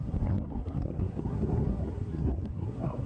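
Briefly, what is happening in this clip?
Wind blowing across the camera microphone: a loud, uneven low rumble that swells and dips in gusts.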